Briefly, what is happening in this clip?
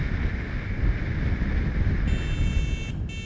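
Yamaha motorcycle riding through city traffic, picked up by the helmet camera's built-in microphone.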